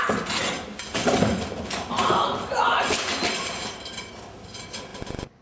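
A manual wheelchair tumbling down a flight of concrete steps: a long run of clattering, banging metal-frame crashes that ends abruptly near the end.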